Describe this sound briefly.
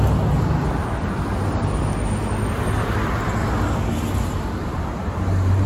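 City street traffic: motor vehicles running and passing.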